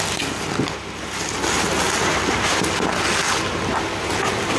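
Clear plastic shrink-wrap crinkling and rustling as it is pulled and torn off a cardboard camera box, with scattered sharp crackles.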